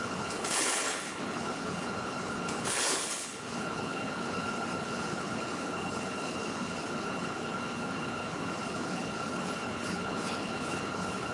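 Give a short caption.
MIG welder laying short stitch-weld bursts on a steel frame rail end.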